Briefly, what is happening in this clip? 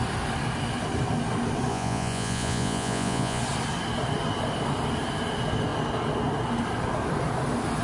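A 700 series Shinkansen train pulling out of the station and gathering speed, with a steady rush of wheels and running gear and a low hum.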